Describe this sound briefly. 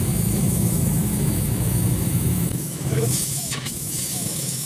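Gas welding torch flame hissing steadily while filler rod is melted into a broken alloy wheel rim.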